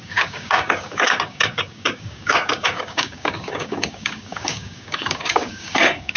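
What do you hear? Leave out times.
Irregular plastic clicks and taps, in clusters, as a USB cable and its plug are handled and pushed into USB ports.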